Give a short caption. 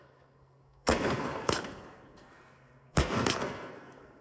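A large consumer fireworks cake firing shot after shot of colored thunder.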